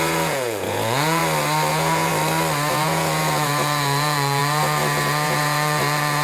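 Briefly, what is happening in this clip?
Two-stroke petrol chainsaw cutting through a thick dead tree trunk at high revs, the engine note sagging and recovering again and again as the chain bites into the wood.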